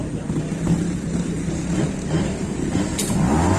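Trials motorcycle engine running, with the throttle blipped so the revs rise and fall about three seconds in. A single sharp click comes just before the revs.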